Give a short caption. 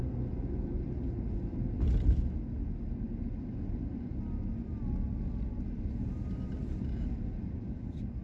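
Car engine and road noise heard from inside the cabin while driving, a steady low rumble.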